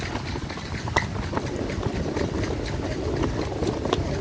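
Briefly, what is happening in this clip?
A flock of feral pigeons milling about on pavement, with wing flutters and scattered sharp taps over a steady low rumble of wind on the microphone.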